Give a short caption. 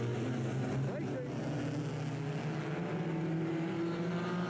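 A pack of speedway sedans on a dirt track accelerating hard from the race start, several engines revving together. Their pitch steps up and rises as the cars gather speed, loud throughout.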